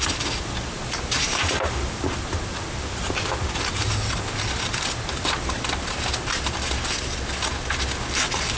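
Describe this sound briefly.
Pages of a paperback book flipped by hand, a soft papery flutter broken by many quick, irregular page flicks.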